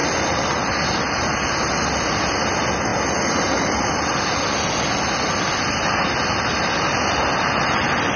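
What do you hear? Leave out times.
Brazing torch flame hissing steadily as it heats a copper refrigerant-line joint.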